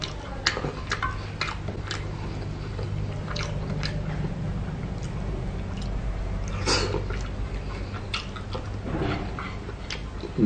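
Close-up chewing of cheesy spaghetti and meatballs, with scattered short wet mouth clicks, over a steady low hum.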